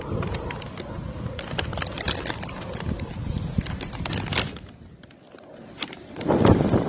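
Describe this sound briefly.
Wind buffeting the microphone in gusts.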